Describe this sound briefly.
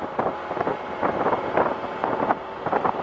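Wind rushing and buffeting over the microphone on a moving Suzuki Bandit 1250 motorcycle, with its inline-four engine running steadily underneath.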